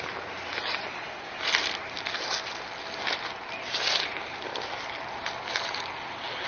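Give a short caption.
Footsteps crunching through dry fallen leaves, an irregular run of crackling steps.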